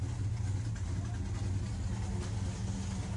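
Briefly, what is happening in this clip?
1975 Dodge Dart Hang 10's engine idling steadily.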